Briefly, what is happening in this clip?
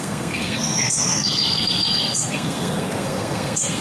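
Birds chirping and singing.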